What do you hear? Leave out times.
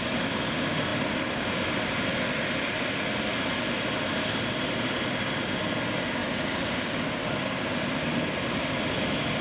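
Airbus EC135 helicopter on the ground with its turbines running and main rotor turning: a steady whine and rotor whoosh.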